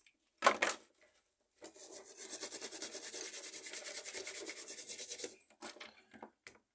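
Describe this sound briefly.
Rubbing and scraping on the heater bar of an HP LaserJet M607 fuser as it is cleaned.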